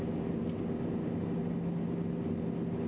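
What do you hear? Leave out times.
Cabin noise inside a Boeing 737 airliner on approach: a steady drone of engines and rushing air, with a low hum of a few even tones that holds unchanged.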